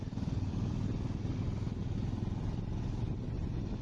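Motorcycle engine running steadily while riding at road speed, with wind buffeting the microphone.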